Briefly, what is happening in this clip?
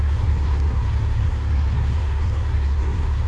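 Cessna 172's piston engine and propeller running steadily at taxi power, heard close up from outside under the wing.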